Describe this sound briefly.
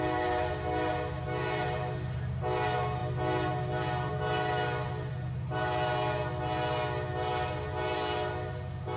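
Diesel-hauled double-stack freight train rumbling past.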